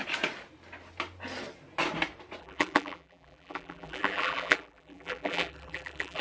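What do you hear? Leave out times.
Plastic clicks, knocks and rattles of an HP DeskJet 3750 printer being handled as a cable is plugged into its back and its paper input tray is opened.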